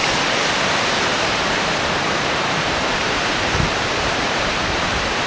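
Steady, even rushing of water from the rain-swollen waterfalls in the ravine, a continuous hiss without rhythm. A brief gust of wind hits the microphone about three and a half seconds in.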